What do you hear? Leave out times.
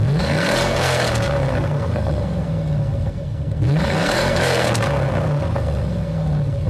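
A 2006 GMC Sierra 1500's Vortec engine idles steadily through a newly fitted Flowmaster Super 10 muffler with a turndown tip, heard from underneath the truck.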